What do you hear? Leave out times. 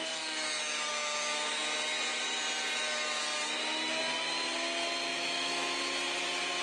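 Hitachi thickness planer running at full speed with a high whine as a board is fed through its cutter head.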